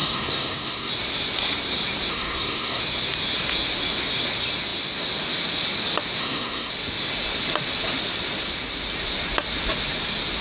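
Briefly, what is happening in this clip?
Chef's knife cutting a fresh bamboo shoot on a wooden cutting board.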